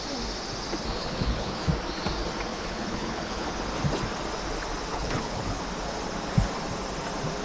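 Steady outdoor ambience: insects droning over an even hiss, with a few soft low thumps, the strongest about six and a half seconds in.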